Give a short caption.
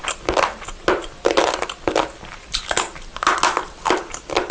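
Close-miked chewing of a mouthful of gimbap.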